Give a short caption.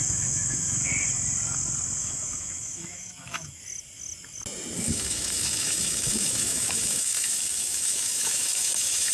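Shrimp frying in oil in a nonstick pan.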